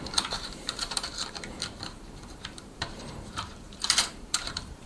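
Sparse light clicks and taps as the Cooler Master Hyper 212 LED CPU cooler is centred and settled on its clip-on mounting bracket over the CPU socket, with a quick cluster of clicks about four seconds in.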